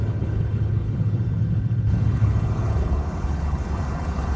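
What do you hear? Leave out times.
Steady engine and road drone inside a moving vehicle.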